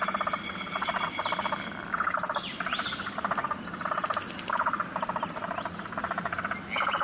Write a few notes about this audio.
Recording of Spotted Grass Frogs in the Laratinga Wetlands at Mt Barker, South Australia. Recorded using Schoeps CCM4Lg & CCM8Lg in M/S configuration into a Sound Devices 702 CF recorder. Rycote/Schoeps blimp. Recorded at about 1:30 p.m. Wednesday 17th September 2008. Sunny, fine approx. 20 degrees C. This recording was for the Frog Survey that occurs every September. There is a road about 40 metres behind the microphones and at this time of the day there is a constant passing of cars & trucks. About 1.5 km further back is the South Eastern Freeway. The recording is a 'quiet' section of a much longer one.